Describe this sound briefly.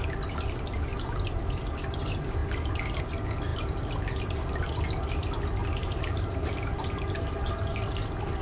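Steady running water with many small drip-like clicks, over a bed of held drone tones that never change.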